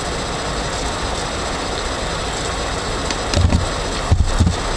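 Steady background hiss with a low hum. In the last couple of seconds a few short knocks of keyboard keys are heard as code is typed.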